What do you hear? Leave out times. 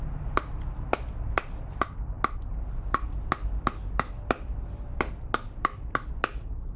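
Fixed-blade knife (Odenwolf W Sow Catcher) chopping into a piece of wood.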